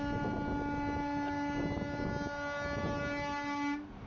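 Semi truck's air horn sounding one long, steady blast that cuts off suddenly about four seconds in, over the rumble of the passing trucks.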